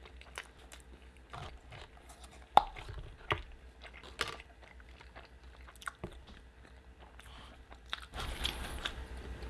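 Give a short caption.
Close-up chewing and biting of a shrimp burrito: a steady run of short mouth clicks and smacks.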